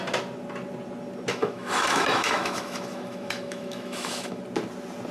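Scattered clicks and knocks of objects being handled at a desk, with a short rushing noise and a sharper knock a little over one and a half seconds in, over a faint steady hum.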